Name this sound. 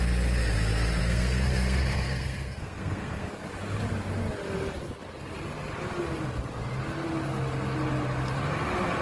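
truck engine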